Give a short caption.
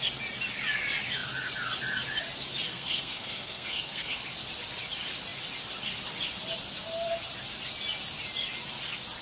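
Taiwan barbets calling.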